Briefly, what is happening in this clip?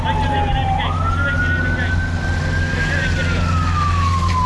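Fire truck siren wailing.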